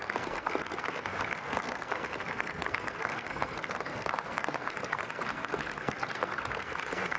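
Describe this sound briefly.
Theatre audience applauding: a dense, steady wash of many hands clapping that keeps going without a break.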